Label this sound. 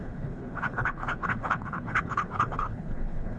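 scratch-off ticket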